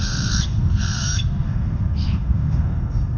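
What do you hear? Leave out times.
A golf driver striking a ball off the tee.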